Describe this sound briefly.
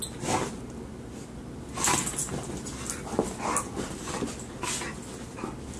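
A pit bull and a dachshund play-wrestling.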